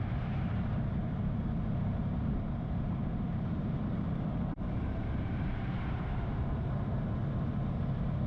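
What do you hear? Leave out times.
An engine running steadily with a low hum, with several swells of rushing hiss over it and two very brief dips in the sound.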